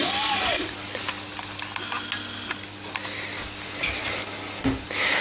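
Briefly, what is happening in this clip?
AxiDraw pen plotter's carriage pushed back and forth by hand along its rails.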